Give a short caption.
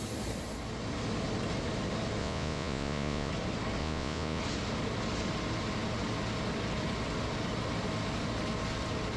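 New Holland combine harvester running while its pickup header lifts windrowed barley into the feeder: a steady engine and machinery drone with a constant low hum.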